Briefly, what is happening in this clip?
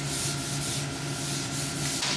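Whiteboard eraser scrubbing across a dry-erase board in repeated strokes, a steady rubbing hiss.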